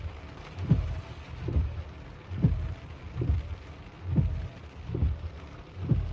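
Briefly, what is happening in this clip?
Car windshield wipers sweeping in heavy rain.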